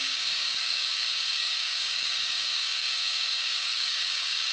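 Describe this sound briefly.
Milling machine running steadily with an even high-pitched hiss while a quarter-inch end mill spot-faces the bosses of a brass casting.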